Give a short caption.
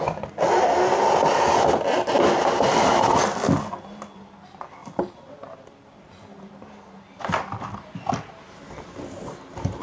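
Cardboard toy box being opened and handled: rustling and knocks of the flaps.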